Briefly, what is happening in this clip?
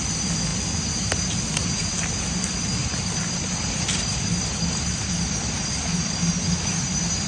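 Steady chorus of insects with two high, unbroken tones. A few sharp clicks sound over it.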